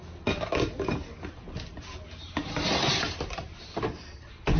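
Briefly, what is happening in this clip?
White ceramic casserole dish and its lid clinking and knocking as the lid is fitted and the dish is handled on a glass-top electric stove.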